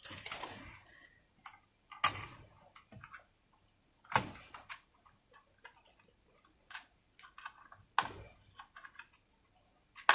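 Scattered light clicks and knocks of a plastic LED driver box and its wires being handled on a workbench, with a dense run of quick clicks near the end.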